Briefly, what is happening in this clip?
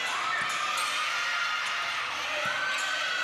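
Crowd of spectators shouting and cheering, many voices at once, with a ball bouncing on a hard court floor a few times.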